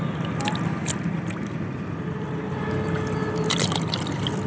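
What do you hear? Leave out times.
Hands splashing and sloshing in shallow standing water while pulling water lily seed pods off their stems, with a few sharper splashes and drips over a steady low background.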